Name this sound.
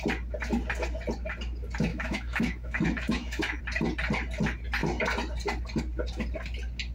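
dog drinking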